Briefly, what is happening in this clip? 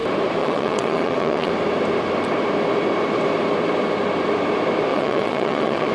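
A vehicle engine idling steadily under outdoor street noise.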